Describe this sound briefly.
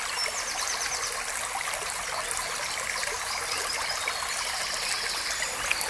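A brook running steadily, an even rush of water.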